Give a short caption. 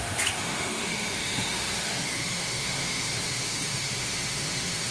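Long Island Rail Road M7 railcar toilet: a few clunks of the toilet seat being lifted.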